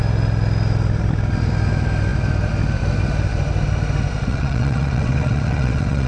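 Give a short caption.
Royal Enfield Super Meteor 650's 648cc parallel-twin engine under way.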